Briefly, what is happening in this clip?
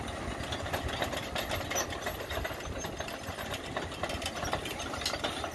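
Engine of a self-propelled squash harvester running close by, with a steady high whine above its hum.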